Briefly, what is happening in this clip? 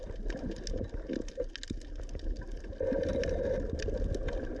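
Underwater camera audio while free-diving: a muffled water rumble with scattered sharp clicks and crackles throughout.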